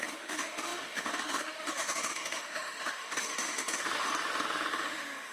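Electric hand mixer running at speed, its wire beaters whipping custard into whipped cream and clicking against the glass bowl. Near the end the motor winds down and the sound falls away.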